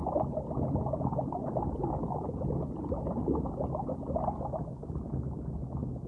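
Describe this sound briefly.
Muffled underwater water noise picked up by a submerged camera: a steady churning and gurgling of water, dull and cut off in the highs, with a low rumble beneath.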